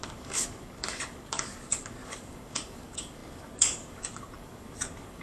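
Close-miked eating of baked mostaccioli pasta: irregular sharp mouth clicks from chewing, with a metal fork tapping and scraping a plastic takeout tray. The loudest click comes about three and a half seconds in.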